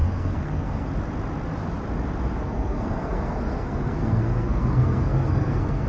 Ulica heroja Bračiča, Maribor, Slovenia - corners for one minute
one minute for this corner: Ulica heroja Bračiča 14
20 August 2012, ~21:00